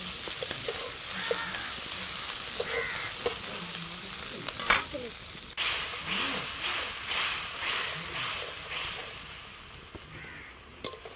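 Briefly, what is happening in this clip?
Sliced onions frying in oil in a large iron kadai over a wood fire, sizzling steadily while a metal spatula stirs and scrapes against the pan with scattered clicks.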